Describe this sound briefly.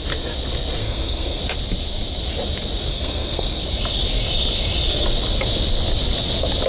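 Steady high-pitched drone of insects over a low background rumble.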